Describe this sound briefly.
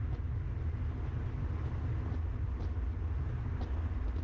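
Small aluminium boat underway on a river, its motor running at a steady cruising speed with a deep drone, and water rushing along the hull.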